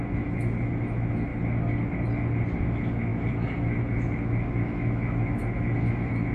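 Steady hum of a stationary 115 series electric train's onboard auxiliary machinery running as it waits at the platform, with a few faint clicks.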